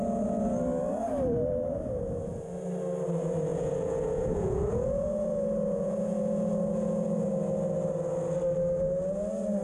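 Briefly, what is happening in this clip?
Dingo 6 FPV quadcopter's brushless motors and propellers whining, heard from the onboard camera.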